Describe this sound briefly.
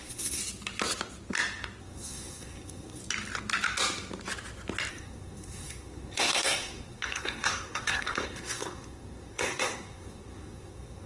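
Butterfly-shaped plastic case being handled and pried open by hand: a string of sharp plastic clicks and snaps with scraping and crinkling between them.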